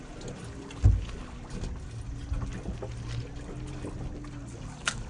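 Small fishing boat rocking at sea: water against the hull and wind, over a low steady hum, with one sharp thump about half a second in.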